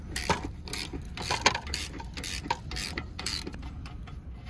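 Socket ratchet wrench clicking in repeated strokes, about two a second, as a suspension bolt is backed out.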